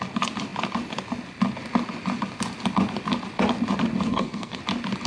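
Clear plastic spoon stirring sticky glue-and-shaving-cream slime in a plastic tub: irregular clicks, taps and soft squelches, several a second.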